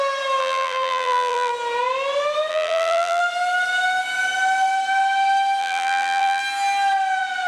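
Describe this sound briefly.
Federal Signal 2001-130 rotating electromechanical outdoor warning siren sounding the Attack signal.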